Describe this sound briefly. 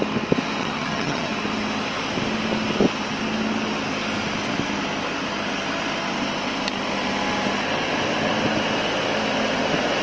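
Kubota RX-306E mini excavator's diesel engine running steadily under hydraulic load while the machine lifts itself on its boom and blade and works its arm.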